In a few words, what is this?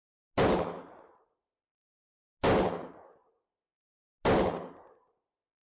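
pistol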